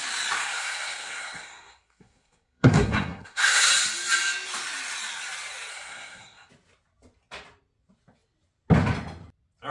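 Cordless circular saw cutting through pressure-treated 2x4s: a cut ending and the blade winding down over about two seconds, a heavy knock about three seconds in, then a second cut that also winds down. Another heavy knock comes near the end.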